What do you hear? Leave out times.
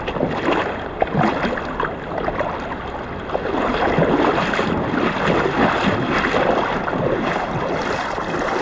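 Water splashing and sloshing close to the microphone: a continuous jumble of small irregular splashes.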